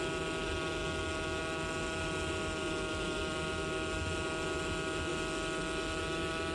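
Four-stroke pit bike engine running at a steady cruising speed, its pitch holding nearly constant.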